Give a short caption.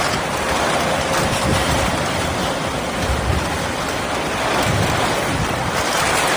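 Aluminum can baler running, with its hydraulic drive working and its belt conveyor carrying scrap cans up into the press: a steady, noisy machine drone that swells a little now and then.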